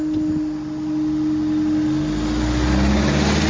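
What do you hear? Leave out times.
Level crossing barrier's hydraulic power unit humming steadily as the barriers rise.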